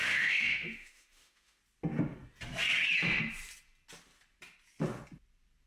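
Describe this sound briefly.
Wooden badger plane with a beech body planing along the edge of a board.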